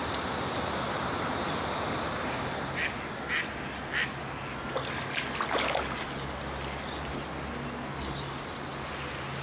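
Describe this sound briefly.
Ducks quacking in short calls now and then.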